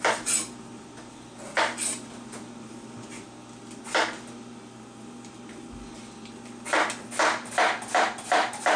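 Kitchen knife slicing through a peeled cantaloupe and striking a wooden cutting board. A few separate strokes come first, then a quick run of about seven chops, roughly three a second, near the end.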